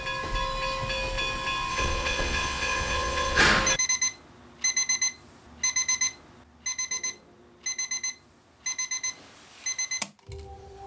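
A train horn holds one steady note over a rumble, ending in a loud crash about three and a half seconds in that cuts off sharply. Then an alarm clock beeps in quick groups of four or five, about one group a second, until it is switched off mid-group near the end.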